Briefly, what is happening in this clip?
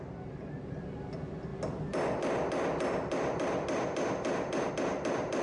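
Small hammer tapping a pocket knife laid on a small steel anvil, quick even strokes with a metallic ring, peening over the handle pins.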